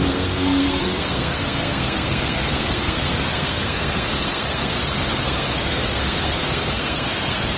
Soundscapes > Urban
051 DMBPARK FOUNTAIN PEOPLE MOTORCYCLE CONSTRUCTION-MACHINE
Sounds recorded between Jardim Botânico and Convento de São Francisco (Coimbra, Portugal, 2018). Recorded with Zoom H4n mk1, using either built-in mics, Røde shotgun (I forgot which model...) and different hydrophones built by Henrique Fernandes from Sonoscopia.
construction, fountain, machine, motorcyle, people